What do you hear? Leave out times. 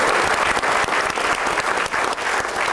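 Audience applauding, a dense steady clapping.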